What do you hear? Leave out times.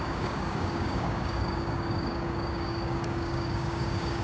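Insects chirping in steady, evenly pulsed trains over a continuous background rush of noise.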